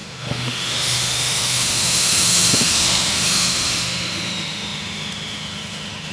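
A vehicle passing by: a hiss that swells for about two seconds and then fades, with a faint whine sliding down in pitch as it goes, over a steady low hum.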